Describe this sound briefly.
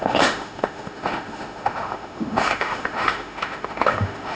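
Hands unboxing a small cardboard box: papery scraping and rubbing as the inner tray slides out, with scattered light clicks and taps.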